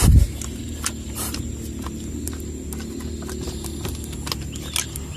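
A single loud, dull thump about a third of a second in, then faint scattered clicks over a quiet, steady low background.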